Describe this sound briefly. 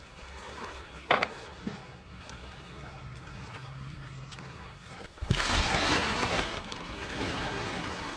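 Old wooden boards knocking now and then as they are handled in an inflatable boat, over a steady background of wind and water lapping at the shore.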